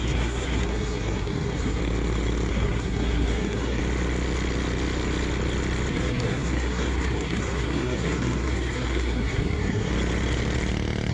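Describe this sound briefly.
Single-cylinder engine of a Linhai Eyas quad bike (ATV) running under way, heard from the rider's seat, its note easing and picking up a little with the throttle a few times.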